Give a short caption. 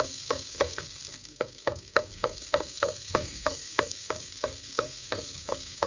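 Sfenj dough deep-frying in hot oil in a nonstick pan, a steady high sizzle.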